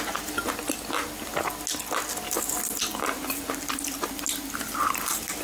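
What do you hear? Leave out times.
Close-miked chewing of boiled pig ear, the cartilage giving many sharp, irregular crunches.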